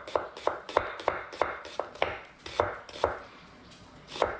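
A Shun dual-steel Damascus chef's knife slicing an onion on a wooden cutting board: a steady run of sharp knocks, about three a second, as the blade strikes the board. There is a short pause, then two more strikes near the end.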